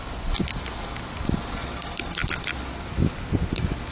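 A few sharp clicks and crackles over a low, steady background hiss: one about half a second in, a quick cluster of four or five about two seconds in, and one more near the end.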